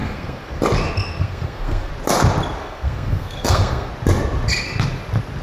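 Badminton rally: racket strings hitting the shuttlecock back and forth, a string of sharp hits roughly a second apart, with short squeaks of court shoes and footfalls between them.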